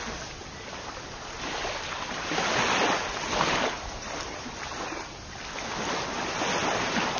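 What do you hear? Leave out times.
Small sea waves washing onto a sandy beach.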